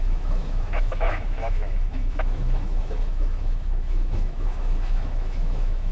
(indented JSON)
{
  "title": "Klaipeda, Lithuania, the pier and radio scanner",
  "date": "2018-10-21 11:10:00",
  "description": "listening to marine radio conversations on the pier stones",
  "latitude": "55.73",
  "longitude": "21.08",
  "timezone": "Europe/Vilnius"
}